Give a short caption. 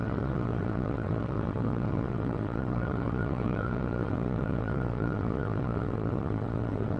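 Emergency-vehicle siren going by.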